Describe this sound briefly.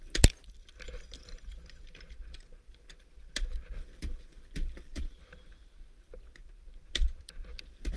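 Ice axe picks striking and biting into brittle waterfall ice in an irregular run of sharp knocks and ticks, each with a low thud.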